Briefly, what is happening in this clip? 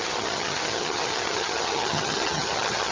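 Steady, even rush of a tall waterfall pouring down a rock face.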